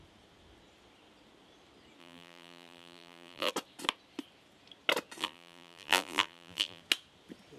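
Sharp plastic clicks and knocks, about ten of them over three and a half seconds starting about halfway through, as a plastic condiment bottle with a flip cap is opened and shaken over a stainless steel salad bowl. Before that there is only a faint background hush.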